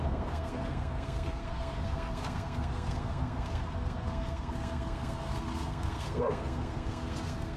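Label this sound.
dog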